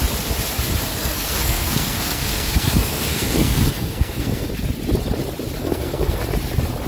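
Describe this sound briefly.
Heavy rain pouring down, with wind buffeting the microphone in a low, uneven rumble.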